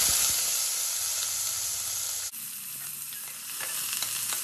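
Chopped onions hitting hot ghee and oil in an aluminium pressure cooker and sizzling loudly. About halfway the sizzle drops quieter, with faint clicks of a metal slotted spoon stirring the onions against the pan.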